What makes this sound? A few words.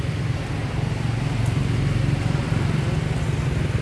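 vehicle engine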